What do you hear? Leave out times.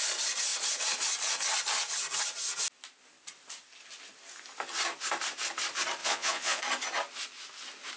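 A brush scrubbing a soaked, rusty steel machete blade with rapid back-and-forth strokes, clearing off the dark rust residue.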